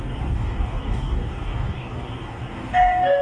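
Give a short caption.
Hyundai Rotem metro train running, heard from inside the passenger car as a steady low rumble.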